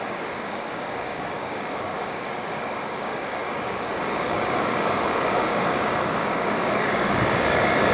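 1988 Fedders Cool Tote 5,000 BTU air conditioner running with its compressor on: a steady rush of fan air with faint steady tones, the compressor itself super quiet. It grows louder about halfway through.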